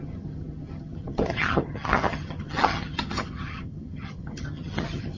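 A picture book's page being turned: paper rustling with a few light knocks, lasting about two seconds and starting a little under one and a half seconds in.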